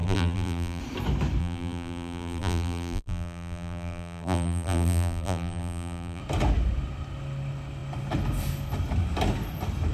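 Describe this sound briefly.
Mack garbage truck with a McNeilus front-loader body and Curotto-Can automated arm working at the curb: the diesel engine runs steadily with a constant hum.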